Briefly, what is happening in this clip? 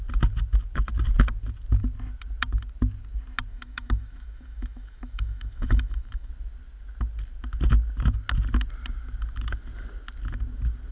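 Wind buffeting a pole-mounted action camera's microphone as a rider descends through powder snow, a deep rumble under the hiss of snow.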